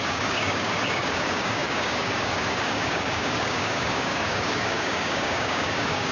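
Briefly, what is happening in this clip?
Waterfall, its falling water rushing steadily with no change in strength.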